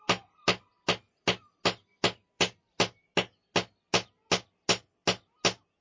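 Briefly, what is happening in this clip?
Hammer repeatedly striking a fossil stone to crack it open.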